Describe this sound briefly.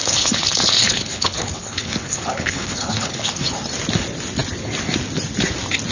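Footsteps and dogs' paws on a gravel trail, an irregular run of small scuffs and clicks, with light jingling from collar tags or leash hardware as two dogs walk on leash.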